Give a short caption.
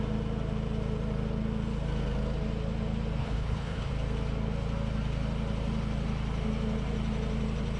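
A Woodland Mills HM126 portable bandsaw mill's 14 HP Kohler engine running steadily at cutting speed while its band blade saws lengthwise through a log.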